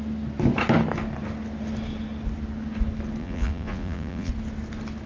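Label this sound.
mixing bowl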